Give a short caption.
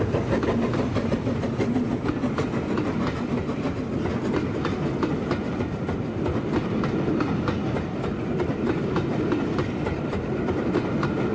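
BR Standard Class 4 steam locomotive working.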